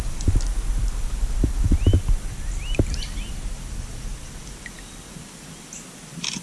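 Low rumbling noise on the camera microphone with a few soft knocks, fading away after about four seconds. Brief faint bird chirps come about two and three seconds in.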